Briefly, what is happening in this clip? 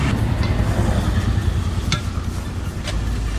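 Motor vehicle engine running with a steady low hum.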